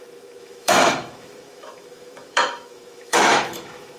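Hammer striking a transfer punch set through a hole, marking hole centres on the plate below. Three sharp metallic blows, the middle one lighter, each dying away quickly.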